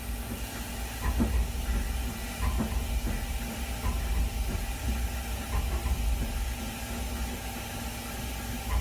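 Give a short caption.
CNC milling machine running a drag-engraving program: a steady hiss and hum over a low rumble, with faint scattered ticks.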